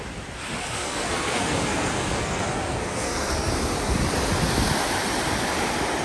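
Sea surf washing onto the beach, with wind buffeting the microphone; the wash swells about half a second in and stays steady.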